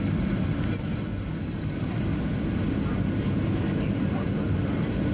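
Jet airliner cabin noise during the landing roll: a steady low rumble of engines and rushing air, with a faint high whine slowly falling in pitch.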